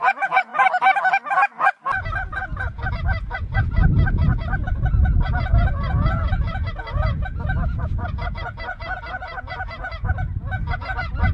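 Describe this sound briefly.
A flock of geese honking in flight overhead, with many calls overlapping in a continuous chorus.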